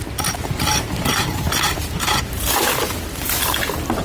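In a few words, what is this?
soil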